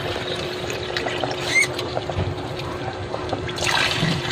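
Pot of rice porridge boiling with a steady bubbling, then water poured in from a jug, splashing loudest for about half a second near the end.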